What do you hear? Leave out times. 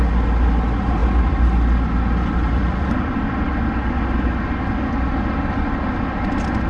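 Steady hum of road traffic.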